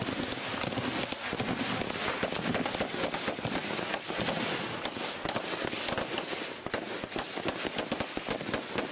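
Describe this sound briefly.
Heavy automatic gunfire: rifle and machine-gun fire with shots packed closely together and overlapping.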